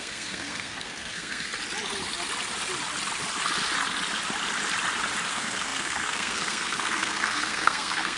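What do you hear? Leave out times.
Small mountain stream running and trickling over rocks, a steady rush of water.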